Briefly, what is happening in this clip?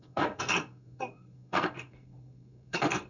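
Dishes and bowls clinking as they are set down and stacked on cabinet shelves and the counter.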